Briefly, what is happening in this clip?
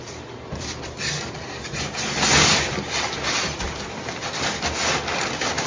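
Rustling and rubbing of cloth wrapping and a cardboard box as gloved hands rummage inside it. It comes in several separate bursts.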